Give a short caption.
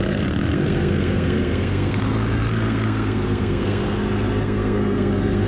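ATV engine running, its pitch rising and falling again and again with the throttle.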